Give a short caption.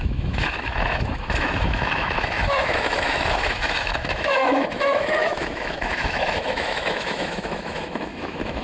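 Canyon Sender downhill mountain bike ridden down a snowy trail: tyres rolling through snow with a heavy rumble and hiss, the bike rattling over bumps with occasional sharp knocks.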